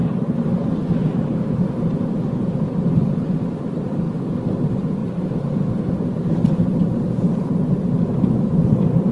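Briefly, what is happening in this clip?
A car driving at steady speed: a constant low rumble of tyres on the road and the engine, with a faint steady hum above it.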